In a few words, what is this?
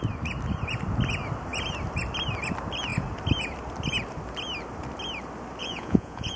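bird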